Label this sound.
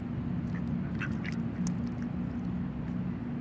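duck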